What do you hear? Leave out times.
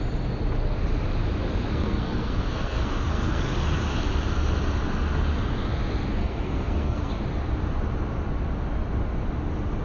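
Low, steady rumble of city traffic.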